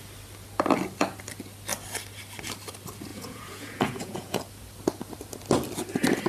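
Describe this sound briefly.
Hands squishing slime and handling plastic slime tubs: scattered sticky crackling and squelching, with several sharp plastic clicks and knocks.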